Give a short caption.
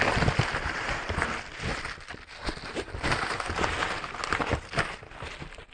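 Plastic bubble wrap rustling and crinkling with irregular crackles as it is handled and pulled out of a box.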